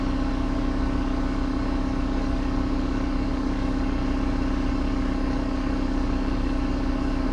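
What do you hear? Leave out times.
Air compressor running with a steady, unbroken drone.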